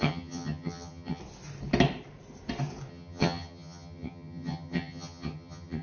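Spatula stirring bread dough in a metal mixing bowl: irregular knocks and scrapes of the spatula against the bowl, about once or twice a second.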